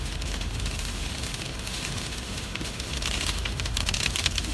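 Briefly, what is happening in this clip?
Hailstones pelting a vehicle's windshield and body, heard from inside the cabin as a dense, steady clatter of small ticks that grows heavier in spells. The vehicle's low rumble runs underneath.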